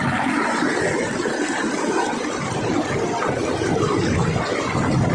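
Water gushing out of a concrete culvert pipe into a shallow canal channel: a steady rushing, splashing noise.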